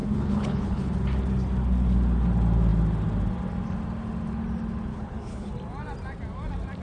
Puerto López, Meta, Colombia - Rio metica
A cargo ship is being parked on the riverside of Metica's river.
For a better audio resolution and other audios around this region take a look in here:
José Manuel Páez M.